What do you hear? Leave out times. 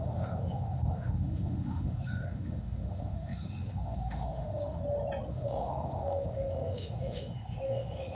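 Woodpeckers calling loudly as they fight.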